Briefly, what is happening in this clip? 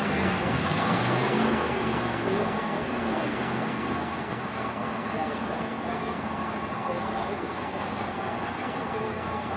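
Diesel pickup engine idling while hooked to a pulling sled.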